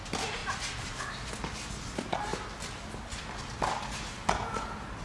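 Red low-compression tennis balls being hit in a rally: a handful of sharp knocks from racket strikes and court bounces, the loudest two about three and a half and four and a half seconds in, with footsteps between them.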